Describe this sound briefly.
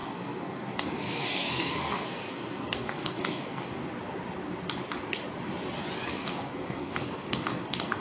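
Toy remote-control car's small electric drive motor whirring faintly in short bursts that rise and fall as it is driven, with scattered light clicks.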